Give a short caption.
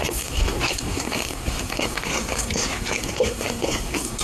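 Close-miked eating.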